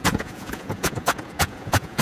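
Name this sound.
nail gun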